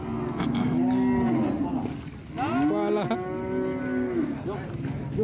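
Cattle mooing, several calls one after another, each bending up and down in pitch; the loudest call comes about two and a half seconds in.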